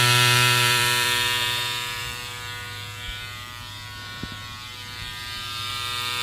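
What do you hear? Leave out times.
Electric hair clippers buzzing with a steady hum.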